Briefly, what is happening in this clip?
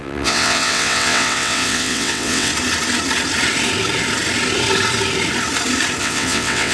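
Wood lathe spinning a bowl blank of Albizia lebbeck (siris) wood while a turning tool hollows its inside: a steady rasping hiss of steel cutting wood over the lathe's hum.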